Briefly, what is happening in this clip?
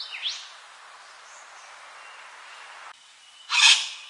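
Wattlebird calling.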